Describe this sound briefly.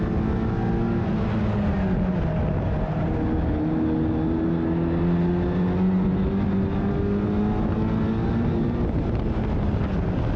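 A 1300cc stock car's engine racing at a steady high pitch, heard from on board.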